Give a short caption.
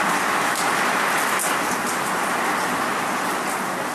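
Wind and rain.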